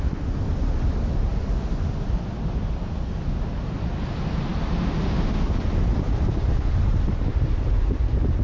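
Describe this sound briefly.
Wind buffeting the microphone over open sea, with the wash of waves underneath.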